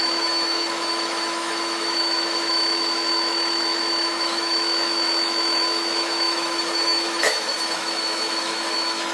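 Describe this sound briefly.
Power drill running steadily, driving the lift of a K'nex roller coaster.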